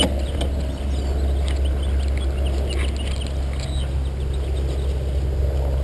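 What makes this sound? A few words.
golf clubs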